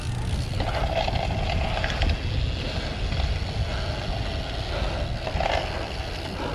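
Rumble of a cyclocross bike being raced over rough, muddy ground, with heavy wind noise on the microphone.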